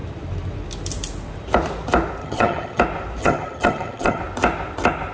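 Kitchen knife chopping garlic on a plastic cutting board. The even strokes, about two to three a second, start about one and a half seconds in, with around ten in all.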